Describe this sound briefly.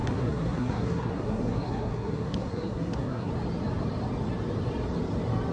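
Steady low hum of distant city traffic, an even rumble with no distinct events.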